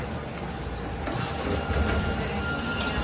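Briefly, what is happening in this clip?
Light-rail tram at a platform.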